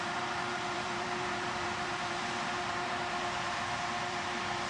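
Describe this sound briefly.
Steady blowing and hissing from a fan-type water cannon (snowmaking gun) spraying mist, with a constant motor hum underneath.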